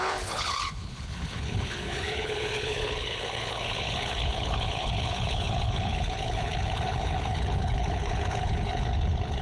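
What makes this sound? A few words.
car engine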